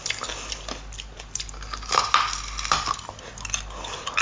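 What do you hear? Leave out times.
Close-miked eating: a person biting into and chewing food, heard as a string of sharp, crisp crunches and wet chewing clicks.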